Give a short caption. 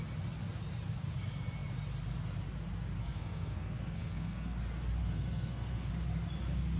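Steady, shrill insect chorus droning without a break.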